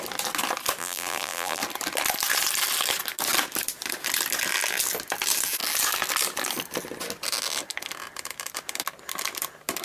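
Clear plastic blister packaging crinkling and crackling as it is handled and pulled apart, in a steady run of irregular crackles and clicks.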